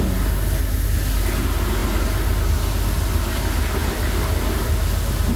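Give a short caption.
Water spraying from a handheld shower head onto a tiled bathroom floor, a steady rush of water, with a spin mop working over the wet tiles.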